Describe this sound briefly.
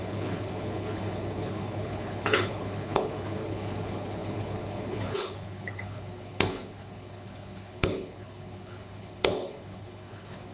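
A wooden rolling pin works a stiff bread dough on a floured worktable.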